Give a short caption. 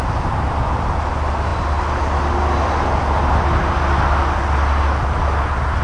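Wind rushing over the microphone of a camera on a moving bicycle, with tyre noise on the paved path.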